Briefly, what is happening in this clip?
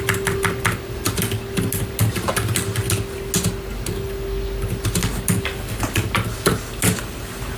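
Typing on a laptop keyboard.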